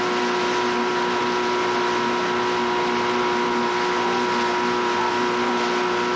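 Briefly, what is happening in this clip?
Outboard motor of a launch running at a steady cruising speed: a constant drone with several fixed tones over a hiss.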